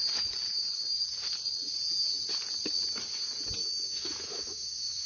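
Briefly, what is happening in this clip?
A steady, high-pitched insect chorus.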